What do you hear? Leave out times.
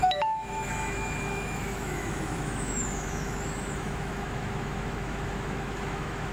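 SUDIAO SD-1325S automatic-tool-changer CNC router running a drilling job, with a steady spindle whine over machine and dust-extraction noise.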